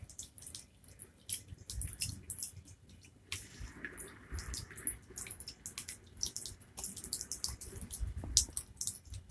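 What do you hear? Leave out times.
Water dripping and trickling in many small, irregular drops.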